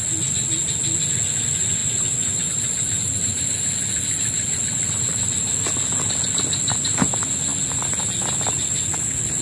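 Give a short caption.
Steady, high-pitched insect chorus.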